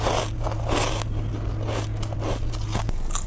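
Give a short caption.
Ice being bitten and chewed: rapid, irregular crunches and crackles as packed, powdery ice breaks between the teeth.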